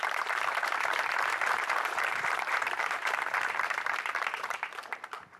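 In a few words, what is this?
applause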